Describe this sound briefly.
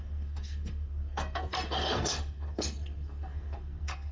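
Irregular metallic clanks and knocks from a Harbor Freight manual tire changing stand as its steel bead-breaker lever and extension handle are worked against a small tire's steel rim to break the bead. A tire is shuffled and turned over in between.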